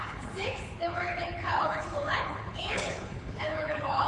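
Speech: a person's voice talking, its words not made out.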